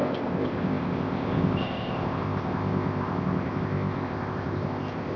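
Steady city street noise, mostly car traffic running along the road beside the sidewalk.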